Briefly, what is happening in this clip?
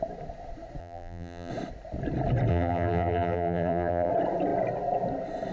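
Scuba diver breathing through a regulator underwater.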